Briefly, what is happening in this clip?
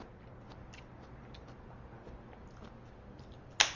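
Chewing and small clicks of dishes and cutlery.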